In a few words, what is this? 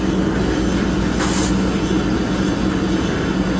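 machine hum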